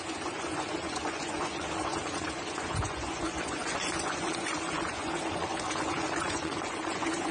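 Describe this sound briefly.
Pot of pork spare ribs simmering in a sauce of banana catsup, cola and soy sauce, bubbling steadily with scattered louder pops, over a steady low hum.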